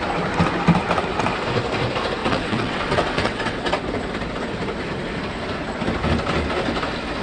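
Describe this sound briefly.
Hornby OO gauge model HST power cars running on model railway track: a motor whirring under a dense clatter of small wheel clicks over the rail joints, getting louder and quieter as the train passes and turns away.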